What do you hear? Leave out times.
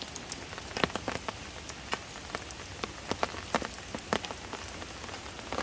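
Light, steady rain falling on leaves and grass, with many separate drops tapping throughout.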